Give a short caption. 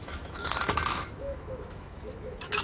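Aerosol spray paint cans hissing.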